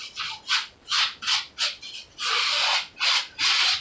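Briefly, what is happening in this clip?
A paintbrush brushing acrylic paint across a stretched canvas in quick back-and-forth strokes.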